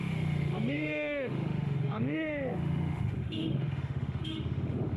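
Motorcycle engine running at a steady speed while being ridden. Two drawn-out voice calls, each rising and then falling in pitch, come in the first three seconds.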